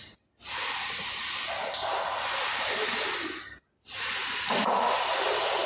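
Steady hiss that drops out twice for a moment, with a single sharp metallic clank near the end as the hoist chain knocks against the engine while it is being hooked on.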